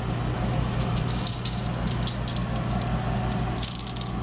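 Spice shaker shaken over raw steaks on a foil-lined tray, the seasoning rattling out in quick, irregular shakes, over a steady low hum.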